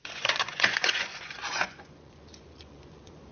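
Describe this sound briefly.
Bicycle cassette sprockets and spacers clinking as they are slid one by one onto the rear hub's freehub body.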